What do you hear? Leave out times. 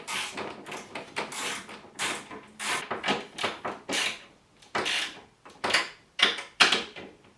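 A run of sharp wooden clicks and knocks from a handmade wooden cabinet lock being put back together and worked by hand, its wooden parts clacking against each other.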